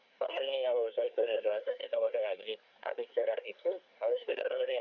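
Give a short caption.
A person speaking continuously with a thin, telephone-like sound that is cut off at the low and high ends.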